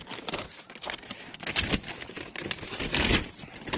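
Brown paper yard waste bag crinkling and rustling as it is opened out by hand: a run of irregular crackles, loudest about two seconds in and again about three seconds in.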